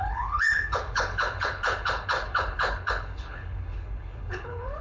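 Alexandrine parakeet calling. A loud rising whistle comes about half a second in, then a rapid run of about ten harsh calls at about five a second, then another rising whistle near the end.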